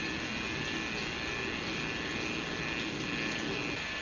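Steady background noise: an even hiss and low hum with a few faint steady high tones, and no distinct events.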